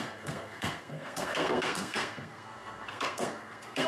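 A border collie's paws knocking and clattering on a hollow plastic storage-bin lid as she steps on and off it: a few irregular sharp knocks, quieter in the middle.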